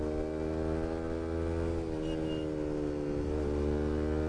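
A sport motorcycle's engine running at a steady cruise under the rider, holding an almost even note that dips slightly twice.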